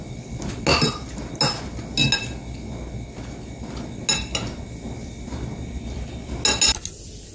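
Metal spoon and fork clinking against a ceramic bowl while eating: a few sharp clinks spread out, then a quick run of three near the end.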